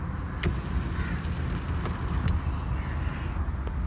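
Low steady rumble with three short sharp clicks or knocks, the loudest about two and a half seconds in.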